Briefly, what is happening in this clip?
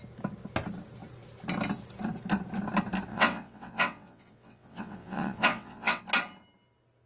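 An African grey parrot's beak tapping and knocking on ceramic dinner plates.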